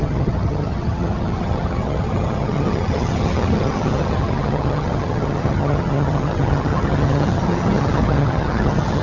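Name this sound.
engine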